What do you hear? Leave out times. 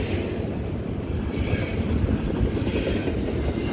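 Long freight train of double-stack container cars passing close by at speed: a steady heavy rumble with wheels clicking over rail joints at intervals and a faint wheel squeal now and then.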